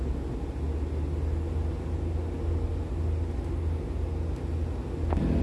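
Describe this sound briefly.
Class 144 Pacer diesel railcar's underfloor engine heard from inside the carriage: a steady hum.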